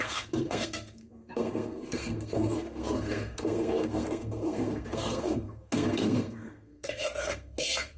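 Spoon stirring and scraping a thick tomato and onion puree masala in a cooking pan as it fries. The stroke pattern varies, with a stretch of more continuous stirring in the middle and a regular scraping of about two strokes a second near the end.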